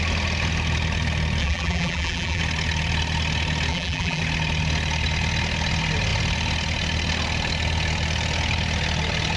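1952 Minneapolis-Moline tractor's engine idling steadily while hitched to the pulling sled, before its pull.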